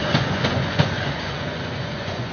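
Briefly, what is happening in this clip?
TEP70 diesel passenger locomotive passing by: the drone of its 16-cylinder diesel engine and the clatter of its wheels over the rail joints.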